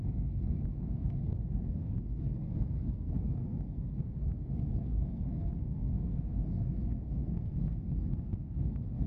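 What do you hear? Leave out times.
Airbus A320 cabin noise in flight: a steady low rumble of airflow and jet engines, with faint tones coming and going and a faint high whine joining in the later part.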